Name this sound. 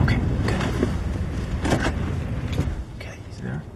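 car interior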